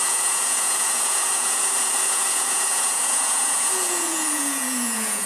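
The 3 hp JTC OmniBlend V blender's motor base runs at max speed with no jar fitted: a steady whine over a rushing hum. About four seconds in it is switched off, and the motor winds down in a falling whine.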